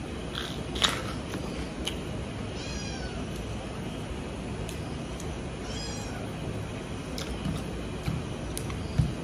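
Eating by hand and chewing: a few soft mouth clicks and smacks over a steady room hum, with two short, high, wavering calls, one about three seconds in and one about six seconds in.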